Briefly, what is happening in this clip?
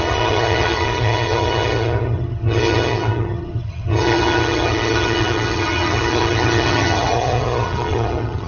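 Freight diesel locomotive's horn sounding the grade-crossing signal: two long blasts, a short one and a final long one, over the low rumble of the approaching train.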